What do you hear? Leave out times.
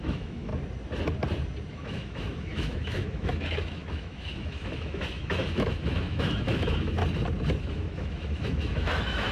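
R68 subway train running at speed.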